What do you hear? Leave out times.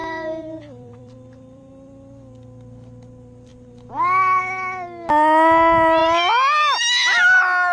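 Domestic cats yowling.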